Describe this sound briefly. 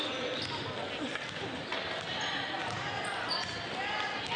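Basketball game in a gymnasium: the ball bouncing on the hardwood court amid players' and spectators' voices.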